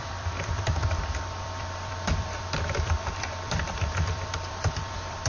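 Typing on a computer keyboard: irregular keystroke clicks, a few louder than the rest, over a steady low hum.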